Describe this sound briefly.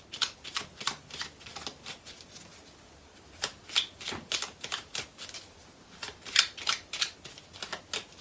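A deck of tarot cards being shuffled by hand: runs of quick flicking clicks as the cards slip off one another, in several bursts.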